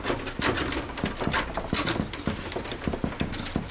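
PC power-supply cables being pushed and routed behind the motherboard tray of a computer case by hand: irregular light clicks, taps and rustles of the cables and their plastic connectors against the case.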